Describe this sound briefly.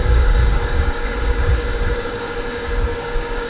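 Wind buffeting the camera microphone, an uneven low rumble and hiss, over a steady machine hum.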